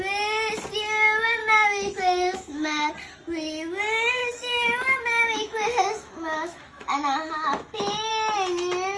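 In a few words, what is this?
child singing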